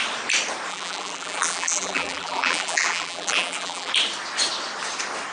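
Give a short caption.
Close-miked eating sounds: a person chewing mutton curry and rice eaten by hand, heard as a string of sharp, wet mouth clicks and smacks at irregular intervals.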